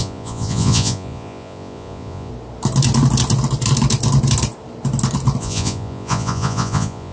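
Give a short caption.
Typing on a computer keyboard.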